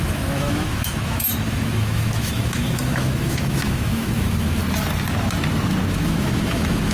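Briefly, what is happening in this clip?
Metal tools and the brake caliper clinking while a scooter's front disc brake is worked on.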